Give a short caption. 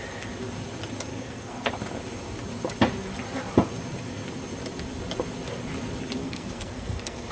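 Hooves of an Oldenburg gelding on the sand footing of an arena as he trots and canters under a rider, with scattered sharp clicks.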